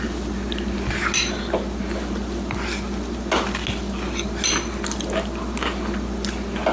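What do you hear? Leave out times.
Metal spoons clicking and scraping against bowls, with soft chewing of ice cream and brownie.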